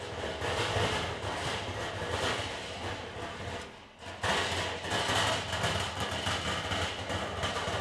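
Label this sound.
grill cart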